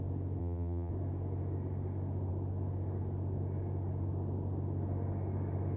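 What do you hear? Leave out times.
Steady low engine drone of a fast passenger boat passing on the river.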